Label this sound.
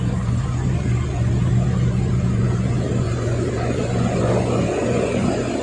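machine hum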